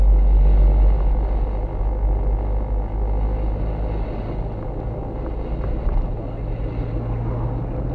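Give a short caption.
Car engine and road noise heard from inside the cabin while driving, a steady low rumble whose engine note rises and falls several times as the car speeds up and slows.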